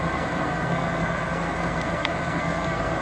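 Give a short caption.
A fire engine idling steadily, a constant engine hum, with scattered sharp crackles and pops from the burning wooden house.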